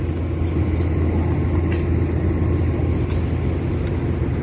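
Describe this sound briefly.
Steady low rumble of distant engines, with a faint steady hum and a few faint clicks.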